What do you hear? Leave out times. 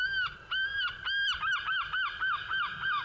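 A bird calling.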